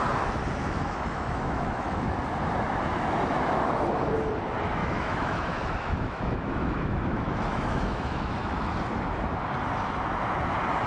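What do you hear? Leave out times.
Motorway traffic: lorries and cars passing, a steady roar of tyres and engines that swells as each vehicle goes by and eases off between them.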